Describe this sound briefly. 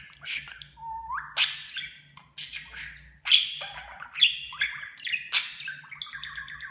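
Pet budgerigar warbling close by: an unbroken stream of quick chirps, squeaks and sharp clicks with no real pauses.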